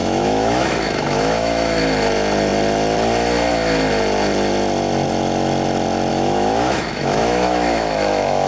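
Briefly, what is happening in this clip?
SIP Medusa T951 two-stroke generator engine running under the load of a work light.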